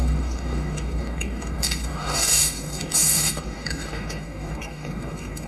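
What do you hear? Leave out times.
Close-miked eating: a metal fork clinking and scraping on a ceramic plate, and chewing and crunching of noodles and a cucumber slice, with scattered sharp clicks over a low steady hum.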